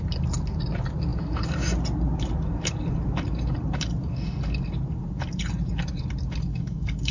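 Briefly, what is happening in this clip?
A person chewing a mouthful of thick, fresh-cut noodles, with soft wet mouth clicks scattered throughout, over a steady low hum.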